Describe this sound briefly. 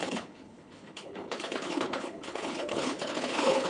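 Plastic push-along baby walker rattling and clattering as its wheels roll over a wooden floor.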